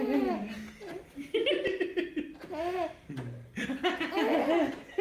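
A baby laughing in repeated bouts of high, bobbing giggles, with a man's low voice briefly in between, about three seconds in.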